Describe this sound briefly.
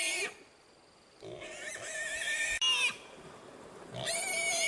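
A pig squealing loudly and repeatedly as it is carried by its legs. There is a short squeal.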